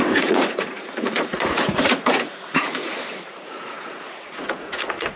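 Scattered light clicks, taps and rustles of hands handling wires and connectors in a pickup truck's engine bay, hooking a lead up to the battery.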